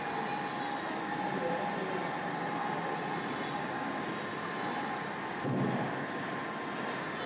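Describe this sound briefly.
Computer-controlled automatic pattern sewing machine running, a steady mechanical noise.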